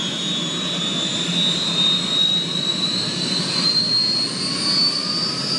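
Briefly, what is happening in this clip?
Kaman K-MAX helicopter's turboshaft engine spooling up on the ground as the intermeshing rotors gather speed.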